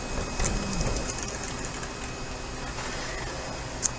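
Steady whirring hum of a dehumidifier running inside a small greenhouse enclosure, with a few faint clicks.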